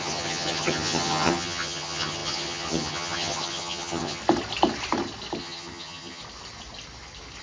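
Chicken karahi bubbling and sizzling in a steel wok over a gas flame, a steady wet crackle. A few sharp knocks of the wooden spoon against the pan come about four and a half seconds in, and the bubbling grows quieter for the last couple of seconds.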